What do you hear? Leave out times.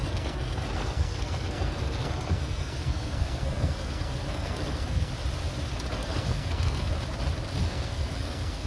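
Heavy rain pattering on a moving car's windshield and roof, heard from inside the car, over a steady low rumble of the car on the wet road.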